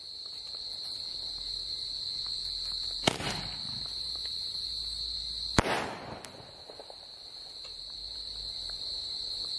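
Ajanta Ben 10 multi-shot sky shot firework: two sharp bangs about two and a half seconds apart, with a few faint crackles after the second. Crickets chirp steadily underneath.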